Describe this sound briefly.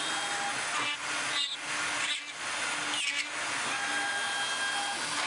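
CNC router spindle running at high speed, driving a long 4 mm drill bit into end-grain ash to bore dowel holes. The loud hiss-like running noise dips briefly several times, with a faint whine coming and going.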